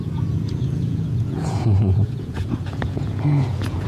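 A short, low, grunted "yeah" about two seconds in, falling in pitch, with a smaller low sound near the end, over a faint steady hum.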